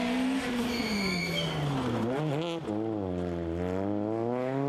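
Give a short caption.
Rally cars coming through a tarmac stage at speed, engines revving hard and rising and falling in pitch through gear changes and braking, with brief tyre squeal.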